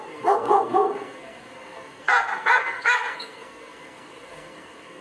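A dog barking: a quick run of three barks about half a second in, and three more about two seconds later.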